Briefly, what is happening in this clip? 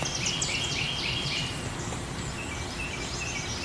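Outdoor ambience.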